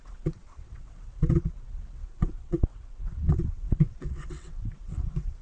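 Irregular light knocks and clicks with soft thuds and rustling, the sound of things being handled and moved about in a small room.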